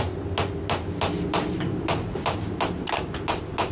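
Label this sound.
adjusting instrument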